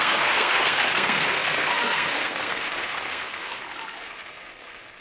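Audience applause on a 1963 vinyl comedy record, loud at first and fading away over about four seconds.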